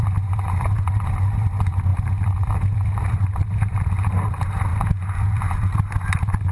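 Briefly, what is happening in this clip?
Mountain bike ride down a rough dirt singletrack heard through the riding camera's microphone: a steady low rumble with wind on the microphone and constant rattling of the tyres and bike over stones and ruts.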